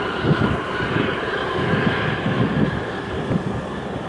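Wind buffeting the microphone in low gusts over a steady rushing hiss, easing off over the few seconds.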